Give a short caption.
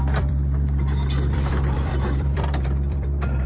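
Kubota mini excavator's diesel engine running steadily while it digs into stony, burnt hillside soil.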